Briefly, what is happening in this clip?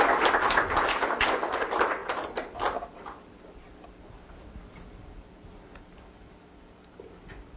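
An audience applauding in a conference room.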